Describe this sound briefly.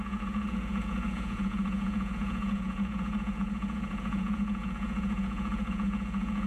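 Motorcycle engine idling steadily, picked up close by a camera mounted on the bike's front fairing.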